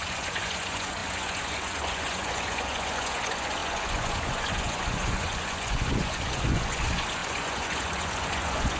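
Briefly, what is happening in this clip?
Creek water running steadily over rocks.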